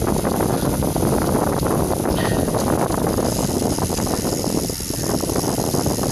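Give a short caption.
Wind rushing over the microphone of a camera on a moving bicycle, mixed with the tyres rolling on the track surface.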